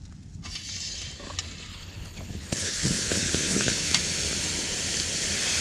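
Solo Stove wood fire sizzling and hissing as a cold pot is set down on its flames and moisture on the pot flashes to steam. The hiss begins faintly about half a second in and turns loud about two and a half seconds in.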